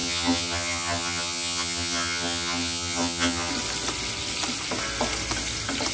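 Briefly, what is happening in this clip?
Ginger and garlic sizzling in hot oil in an aluminium pot, stirred with a wooden spatula that scrapes and taps against the pot.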